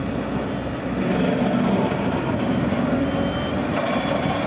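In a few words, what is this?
road roller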